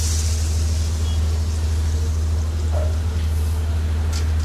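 Hot water pouring into a pan of fried mung dal and fish head, the pour trailing off about half a second in, over a steady low rumble that runs throughout.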